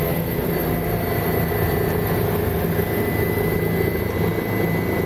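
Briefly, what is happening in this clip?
Helicopter in flight heard from inside the cabin.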